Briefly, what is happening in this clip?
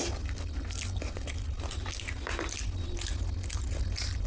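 Close-miked eating sounds: bites and chewing of crisp fried momos, with irregular crunches, clicks and wet mouth sounds. A steady low hum runs underneath.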